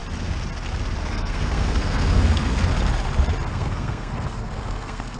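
A car passing close by on a dirt road, its engine and tyre noise swelling to a peak about two and a half seconds in and then fading, with wind buffeting the microphone.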